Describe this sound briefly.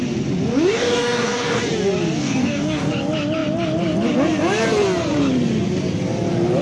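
Many motorcycle engines revving up and down at once, overlapping.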